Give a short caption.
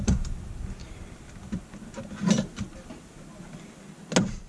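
Handling noise of a 2002 Yamaha Grizzly carburetor being turned over and taken apart on a cloth-covered bench: a low rubbing rumble with irregular sharp metal clicks and knocks as the carb body and small parts are moved and set down.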